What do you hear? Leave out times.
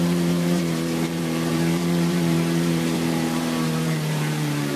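Roto 85 FS NG four-stroke boxer twin model-aircraft engine running.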